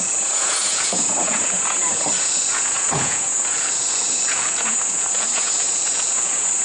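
Insects chirring in a steady high-pitched chorus, with a few faint clicks and rustles, the most noticeable about one second and two and a half seconds in.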